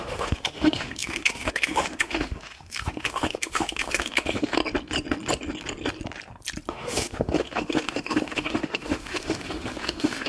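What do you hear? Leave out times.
A person chewing and eating close to the microphone: a continuous run of short, wet mouth clicks and bites with no talking.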